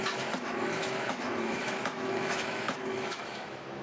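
Wooden board striking a running stand mixer again and again, sharp cracks roughly once a second over the electric motor's steady hum. The hum stops about three-quarters of the way through.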